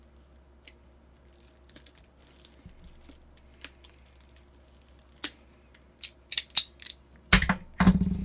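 Packaging of a boxed Blu-ray set being handled and opened: scattered light clicks and crinkles, then a cluster of louder knocks and a short rustle about seven and a half seconds in.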